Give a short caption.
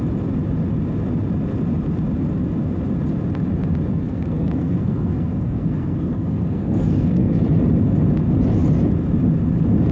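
Airbus A320 cabin noise heard from a window seat behind the wing.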